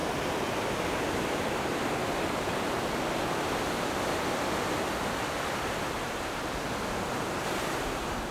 五結鄉季新村, Yilan County - the waves
In the beach, Sound of the waves
Zoom H6 MS+ Rode NT4